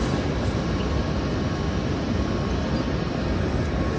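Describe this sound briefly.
Berlin S-Bahn class 481/482 electric train standing at the platform with a steady rumble.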